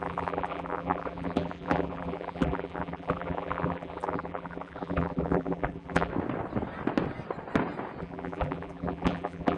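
Aerial fireworks shells bursting in quick succession: an unbroken string of sharp bangs and pops, several a second at times.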